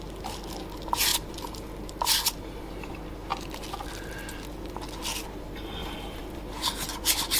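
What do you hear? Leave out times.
Spoon pressing into and scraping a sticky melted-fudge and shredded wheat mixture in paper cupcake cases in a metal muffin tray: irregular squelchy scrapes and clicks, over a steady low hum.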